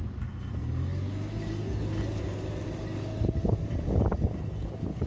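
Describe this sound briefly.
JCB 526-56 telehandler's diesel engine running, its pitch rising as it revs while the boom comes down and the machine pulls away.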